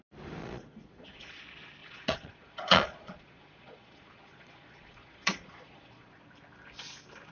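Glass pan lid lifted off a simmering pan of pineapple jam and set down, then a spatula stirring and knocking against the pan. Three sharp clinks, the loudest about two and a half seconds in, sit over the soft bubbling of the jam.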